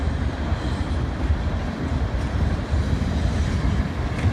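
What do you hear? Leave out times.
Freight train cars rolling past: a steady low rumble of steel wheels on the rails, with some clickety-clack over the rail joints.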